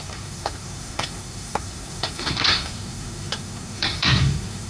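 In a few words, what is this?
footsteps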